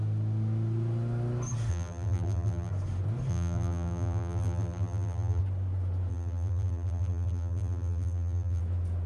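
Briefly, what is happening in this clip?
Nissan 200SX's turbocharged four-cylinder engine and exhaust heard from inside the stripped cabin while driving at moderate revs.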